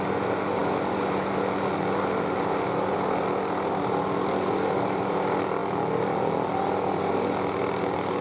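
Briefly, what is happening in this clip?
Hughes 500E (MD369E) helicopter hovering close by: the steady drone of its turboshaft engine and five-bladed main rotor.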